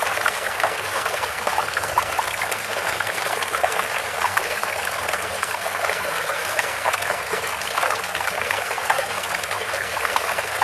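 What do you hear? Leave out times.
Steady trickling of running water, like a small stream, with no pauses or changes.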